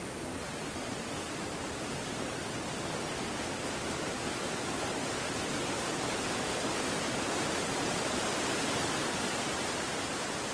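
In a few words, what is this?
waterfall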